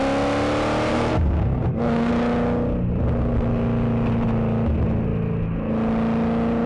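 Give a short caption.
Porsche 928 S4's V8 exhaust, heard right at the tailpipe while driving.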